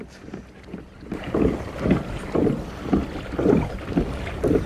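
Kayak being propelled across calm water, with a regular swishing beat of its strokes about twice a second, starting about a second in.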